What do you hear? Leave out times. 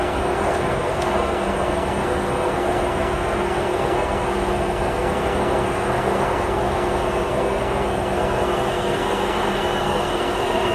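Steady machinery drone of a ship at sea, a constant hum with several fixed tones that does not change.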